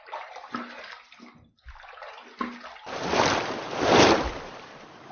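Tap water running into a bathroom sink and splashed onto the face to rinse off shaving lather after a pass. The splashing is uneven at first, then a louder rush of water runs through the second half and stops abruptly shortly before the end.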